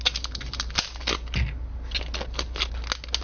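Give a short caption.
Close-up clicking and tapping of small dry hamster treats and plastic packaging being handled: tongs picking out pieces and dropping them into a plastic zip bag, plastic bags rustling.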